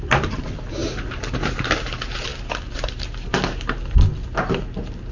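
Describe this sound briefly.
Tissue paper crinkling and rustling as it is handled.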